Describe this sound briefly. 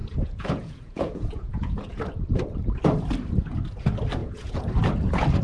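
Strong wind buffeting the microphone over choppy lake water.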